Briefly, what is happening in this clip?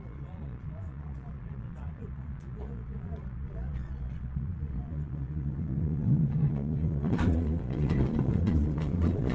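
Electric streetcar running on track.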